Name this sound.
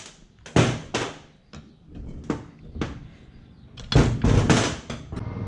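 metal tools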